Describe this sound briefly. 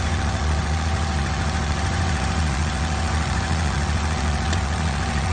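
Inboard diesel engine of a wooden abra water taxi running steadily under way: a loud, even low drone with a thin steady whine above it.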